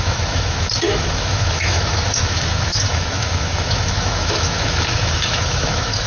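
Rounds of rice and urad dal batter deep-frying in oil in a steel pan: a steady sizzle with scattered small crackles and pops. A sharper click about half a second in comes from the slotted steel spoon touching the pan.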